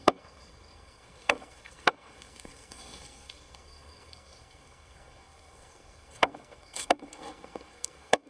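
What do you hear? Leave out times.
Cleaver chopping on a wooden cutting board: sharp, irregular knocks, in runs with pauses between them.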